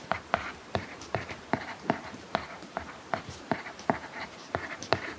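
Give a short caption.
Apple Pencil tip tapping on an iPad screen fitted with a paper-like screen protector.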